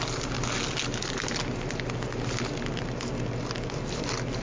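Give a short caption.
Whipped cream squeezed from a disposable piping bag onto a crepe.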